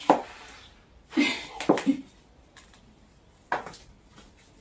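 High-heeled sandals stepping on a tiled floor: a handful of sharp, irregular clicks, the loudest two at the start, then sparser ones with one last tap near the end.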